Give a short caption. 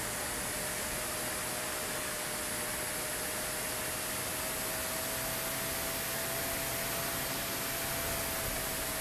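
Wind rushing over a wing-mounted camera on a flying radio-controlled model Spitfire, with the plane's motor and propeller droning at a steady pitch that drifts slightly up and down.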